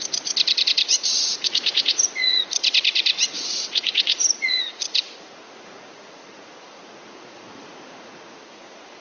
Birds in the tundra, White Sea, Russia - Birds in the tundra
Birds in the tundra.
Птицы в тундре